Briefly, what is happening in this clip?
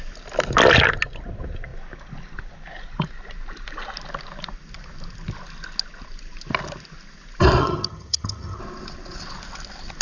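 Underwater gurgling and churning picked up by a submerged camera.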